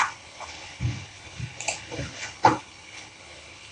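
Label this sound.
computer mouse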